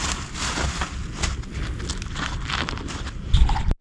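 Small irregular crackles and rustling from hands handling fried fish pieces, bread and a paper napkin, with a brief low thump near the end.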